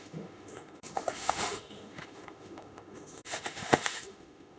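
Plastic bubble wrap crinkling in bursts as fingers handle and press it, with a single sharp, loud snap near the end.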